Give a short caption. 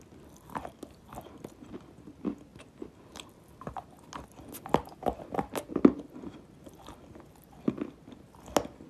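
Grey clay chunks being bitten and chewed close to the microphone.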